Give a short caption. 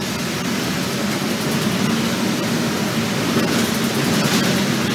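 Cabin noise of an RTS city transit bus under way.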